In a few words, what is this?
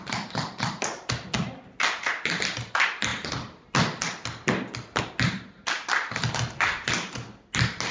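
tap dancing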